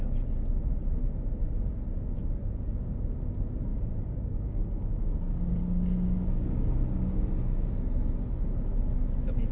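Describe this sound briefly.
Steady low rumble of a car's engine and tyres at road speed, heard from inside the cabin.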